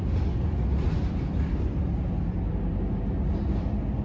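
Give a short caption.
Inside a Scania K230UB single-deck city bus on the move.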